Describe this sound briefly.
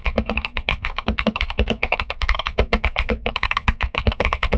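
Continuous fast typing on a modded RK61 60% mechanical keyboard fitted with WS Morandi linear switches and MT3-profile keycaps.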